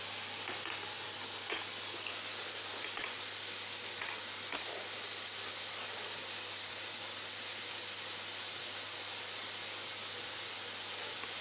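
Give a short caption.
Gas burner under a small 3-inch model steam boiler hissing steadily.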